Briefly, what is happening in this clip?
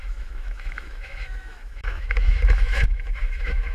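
Wind rumbling on a pole-mounted action camera's microphone, with snowboards scraping and sliding on packed snow in several louder rushes.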